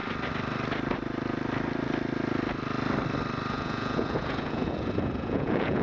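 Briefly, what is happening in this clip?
Single-cylinder 5 hp Briggs & Stratton lawnmower engine driving a motorized bicycle, running steadily under way, with a rush of wind on the microphone.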